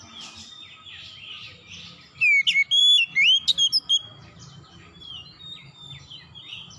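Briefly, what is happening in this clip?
Male oriental magpie-robin (kacer) singing.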